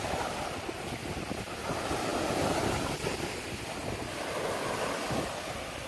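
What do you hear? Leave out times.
Small waves washing in and out over a sandy shore in slow swells, with wind rumbling on the microphone.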